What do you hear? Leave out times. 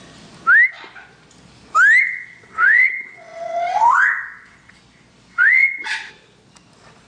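Lilac-crowned Amazon parrot whistling.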